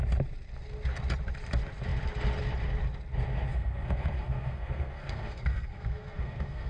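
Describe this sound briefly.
Motorcycle engine running under load on a steep dirt trail climb, a steady low rumble with scattered knocks and clatter, wind rumbling on the microphone.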